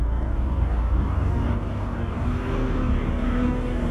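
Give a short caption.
Heavy earthmoving machinery's diesel engine running under load, a deep steady rumble.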